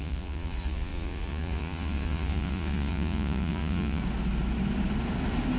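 Diesel engine of a wheeled mobile crane running steadily as it holds up a pole, its load building slightly about a second in. A short hiss near the start.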